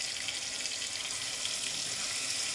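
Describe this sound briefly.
Banana halves sizzling steadily in butter and caramelized sugar in a frying pan as they gently brown.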